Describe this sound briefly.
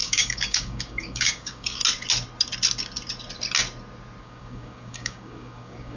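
Balisong (butterfly knife) being flipped: its metal handles clicking and clacking against each other and the blade in quick flurries.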